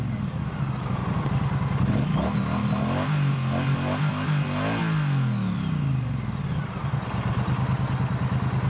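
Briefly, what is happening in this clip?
2016 Triumph Street Twin's 900 cc parallel-twin engine idling and being blipped on the throttle several times, the pitch rising and falling with each blip.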